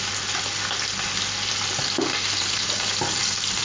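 Sausage pieces and smoked pork (boucané) frying in oil in a pot: a steady high sizzle with a few sharp crackles spread through it.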